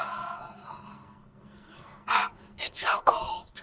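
A woman's long, breathy sigh, then several short, sharp breaths through clenched teeth near the end, the sound of someone shivering in the cold.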